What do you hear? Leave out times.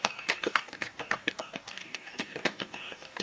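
Plastic paint containers being shaken and handled.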